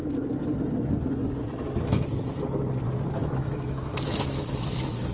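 Boat engine running steadily at trolling speed, a continuous low hum with some wind noise on the microphone. A short knock comes about one and a half seconds in.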